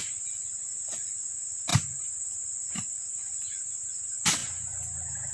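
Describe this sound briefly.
Dodos chisel on a long pole chopping into oil palm frond bases: about ten sharp strikes at irregular intervals.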